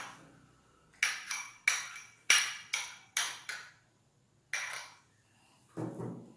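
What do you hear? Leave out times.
A steel spoon tapping and scraping against a small clear jar, about a dozen sharp ringing clinks, as thick date paste is knocked out into a bowl of idli batter.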